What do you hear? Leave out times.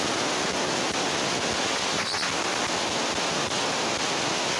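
Night insects trilling, one high steady tone over a faint hiss.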